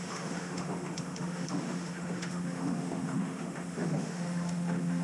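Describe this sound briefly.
Light clicks and small slaps of choppy water against a small fishing boat's hull, over a steady low hum.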